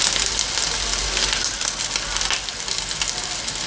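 Rice-and-egg fritters shallow-frying in oil in a glazed terracotta cazuela: steady sizzling full of small crackles, with two louder pops in the middle.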